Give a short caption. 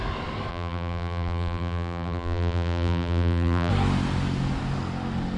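Wind rushing over the microphone of a camera on a moving bicycle, with the engines of passing motor scooters and traffic running underneath.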